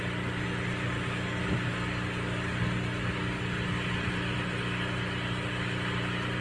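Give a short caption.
Heavy diesel engine idling steadily.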